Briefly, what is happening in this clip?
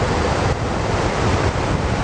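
Wind buffeting a helmet-mounted microphone on a moving scooter, over the engine and tyre noise. It is steady and loud, dipping briefly a few times.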